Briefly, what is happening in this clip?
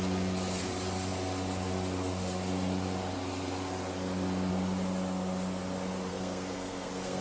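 ECHO 58-volt cordless lawn mower, its brushless motor and blade running with a steady hum while cutting grass.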